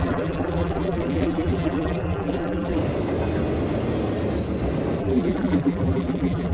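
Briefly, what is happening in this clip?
Norfolk Southern intermodal freight train rolling past close by: a loud, steady rumble of steel wheels on rail.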